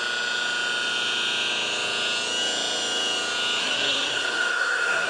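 Electric rotary polisher running at steady speed with a wool pad pressed into the edge of a boat's gel coat: a loud, even motor whine held at one pitch.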